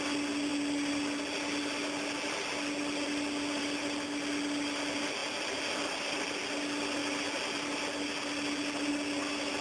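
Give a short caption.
Electric hand mixer whipping egg and sugar batter in a stainless steel bowl.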